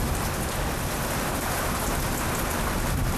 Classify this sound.
Soundscapes > Nature